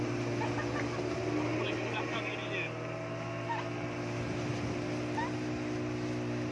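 Motorboat engine running steadily, a constant low drone, with the noise of water and wind around it.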